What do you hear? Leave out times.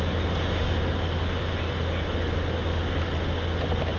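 Electric motor of a fishing kayak running steadily.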